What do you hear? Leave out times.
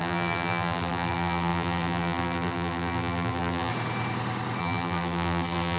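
Tiller ladder fire truck's diesel engine idling steadily, with a faint high beep repeating evenly throughout and a few short hisses now and then.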